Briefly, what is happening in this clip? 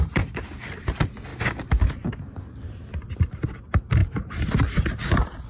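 Plastic DVD cases being handled: clicks, scrapes and rattles of the cases being opened, shut and moved, in bursts.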